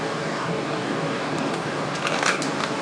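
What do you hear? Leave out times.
Plastic instant-noodle packet crinkling and crackling as hands work it open and pull out the dry noodle block.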